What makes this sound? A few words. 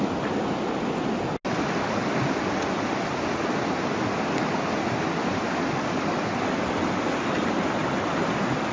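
river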